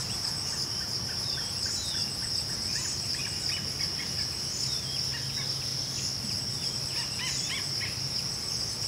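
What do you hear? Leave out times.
Steady, high-pitched insect drone, with a fainter and higher insect buzz pulsing in short repeated bursts above it. Scattered short bird chirps come and go.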